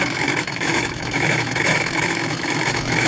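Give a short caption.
Micro servos on a foam RC plane whirring in short spurts as a 3-axis gyro stabilizer drives the control surfaces against the plane being moved by hand, over a steady hiss.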